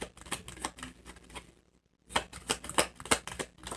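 A deck of tarot cards being shuffled by hand: a run of quick, faint card clicks and flicks, with a short pause a little before halfway.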